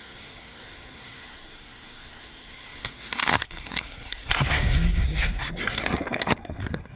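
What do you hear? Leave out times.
Seawater splashing and churning against a wrist-worn GoPro's waterproof housing in the surf.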